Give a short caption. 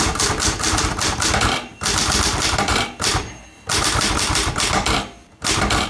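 Zeta manual typewriter being typed on.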